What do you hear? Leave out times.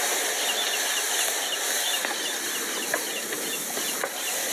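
Wetland ambience: many small bird chirps over a steady hiss.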